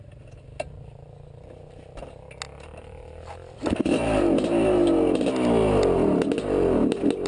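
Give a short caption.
Honda CR500 two-stroke dirt bike engine heard from a helmet-mounted camera.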